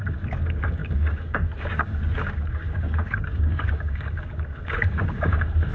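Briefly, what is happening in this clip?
Water slapping and splashing against a Laser dinghy's hull, with many small sharp knocks and clicks. A steady low rumble of wind buffets the deck-mounted camera's microphone.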